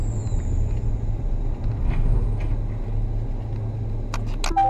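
Steady low rumble of a car driving on a snowy city street, heard from inside its cabin. Near the end come a few sharp clicks, then a steady tone at several pitches together.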